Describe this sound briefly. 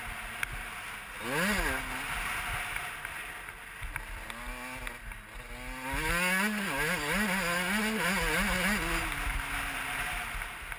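Suzuki RM125 125 cc two-stroke motocross bike's engine under hard riding, its pitch sweeping up and down again and again as the throttle is opened and gears are changed.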